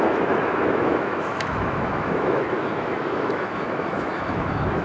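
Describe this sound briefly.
Jet airliner engine noise at a distance.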